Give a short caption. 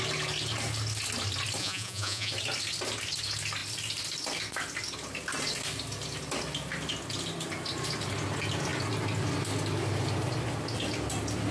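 Kerupuk crackers sizzling as they fry in hot oil in a wok, with clicks of a metal spatula against the pan and a steady low hum underneath.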